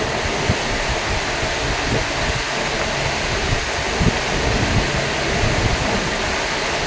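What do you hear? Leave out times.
Steady hissing room background noise, like a running fan.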